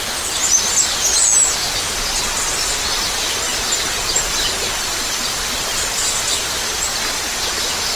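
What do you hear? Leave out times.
Creek water running steadily.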